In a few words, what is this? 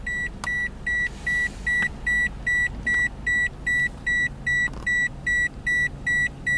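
car chime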